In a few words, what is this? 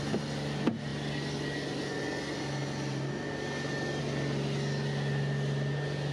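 machine hum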